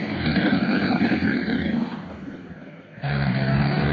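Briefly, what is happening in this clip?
Nile crocodile bellowing.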